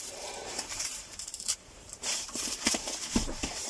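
Rustling and a few light knocks and taps of gear being handled, as a packed camp bed is taken out and unpacked.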